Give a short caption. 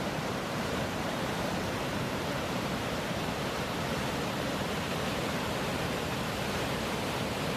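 Alsea Falls, a cascading waterfall pouring over rock ledges, giving a loud, steady rush of whitewater.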